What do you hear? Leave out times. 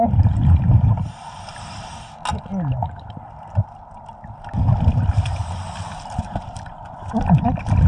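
Scuba diver breathing through a regulator underwater: a short hiss with each inhale.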